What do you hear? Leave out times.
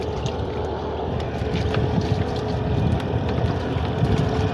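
Wind rumbling on the microphone under a faint steady hum, with scattered light clicks and patters as fish are tipped from a hand net into a plastic crate.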